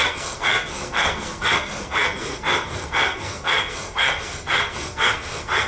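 Breath of fire: rapid, rhythmic breathing in and out through the nose, with a sharp puff at about two breaths a second, pumped from the navel with the belly held engaged in stretch pose.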